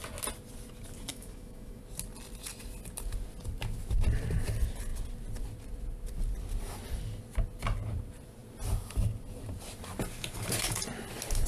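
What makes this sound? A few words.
card pack wrapper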